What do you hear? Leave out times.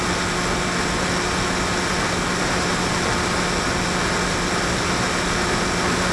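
Electric radio-controlled model aircraft's motor and propeller running steadily, heard from the camera on board: a held motor hum under a dense rushing noise.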